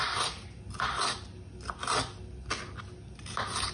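Kitchen knife cutting strips of red bell pepper on a bamboo chopping board: a sharp tap of the blade on the board every second or so, each followed by a short crisp crunch as it goes through the pepper.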